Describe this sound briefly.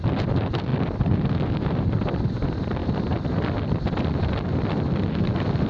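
Heavy wind buffeting the microphone of a camera on a moving road vehicle, over the steady rumble of the ride.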